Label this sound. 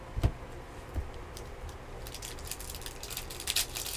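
card pack wrapper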